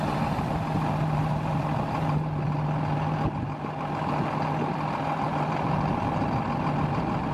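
A heavy dump truck's engine running steadily with a low, even hum while its hydraulic hoist tips the dump bed up.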